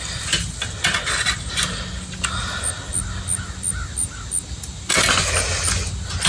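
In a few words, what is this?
barbed wire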